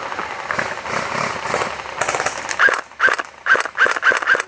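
Airsoft rifle firing single shots in quick succession: about seven sharp shots a third of a second apart in the second half, after a stretch of steady rustling hiss.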